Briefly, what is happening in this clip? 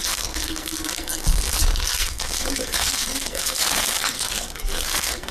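Foil trading-card pack wrapper being torn open and crumpled by hand, crinkling in a string of bursts, with a couple of dull knocks from handling.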